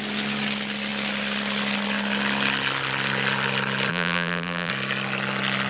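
Helicopter flying: a steady engine hum under rotor and wind noise.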